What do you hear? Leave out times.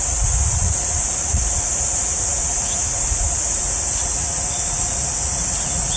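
Steady, high-pitched shrilling of an insect chorus that never lets up.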